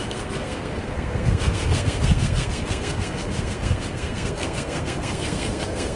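Hand saw cutting through the trunk of a dead tree in rapid, regular strokes, starting about one and a half seconds in and stopping shortly before the end.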